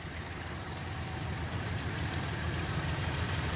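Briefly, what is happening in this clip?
KiwiRail diesel train passing.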